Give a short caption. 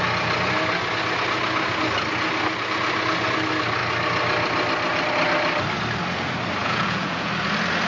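Backhoe loader's diesel engine running loud and steady.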